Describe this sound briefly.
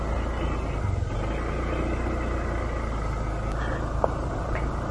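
Honda ADV 160 scooter's single-cylinder engine running at low speed as it is ridden slowly over beach sand, with a steady low rumble.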